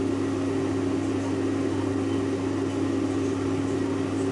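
Andrew James halogen oven's fan running, a steady mechanical hum.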